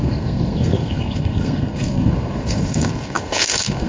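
Crunching rustle of dry dead plant stalks and grass stepped through, in a few short bursts, the loudest near the end.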